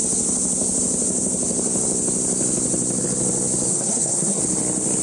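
Steady background drone: a low machine-like hum with a fine rapid flutter, under a constant high-pitched buzzing hiss.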